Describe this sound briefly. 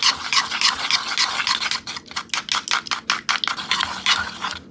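Homemade face cream being whisked by hand in a bowl.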